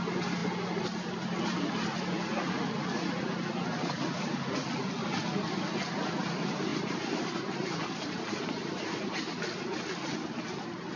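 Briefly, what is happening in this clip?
Steady outdoor background noise, like distant traffic or wind.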